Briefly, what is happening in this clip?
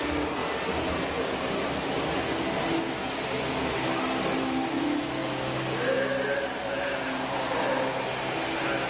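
Continuous ride ambience in the dark caverns of Disneyland's Pirates of the Caribbean boat ride: a steady rush of water and machinery noise, with sustained low tones and faint voices over it.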